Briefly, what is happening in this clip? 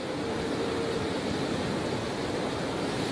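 Rushing floodwater with wind buffeting a phone microphone, a steady loud noise.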